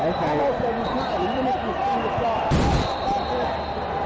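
Spectators' voices chattering in a large hall, with one heavy thud about three quarters of the way in.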